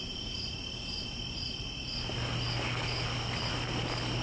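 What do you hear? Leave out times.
Night chorus of crickets and other insects: a steady, evenly pulsing high trill.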